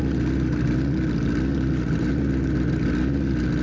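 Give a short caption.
Pro street drag motorcycle engines idling loudly and steadily at the starting line, with a steady high whine above the engine note.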